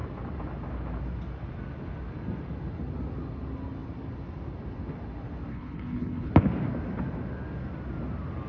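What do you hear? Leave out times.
Distant fireworks over a city: scattered faint pops over a steady low rumble.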